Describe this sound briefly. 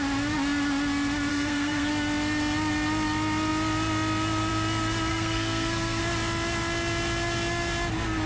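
Onboard sound of a TC Bonaerense Clase A race car's 4-litre six-cylinder engine under racing load.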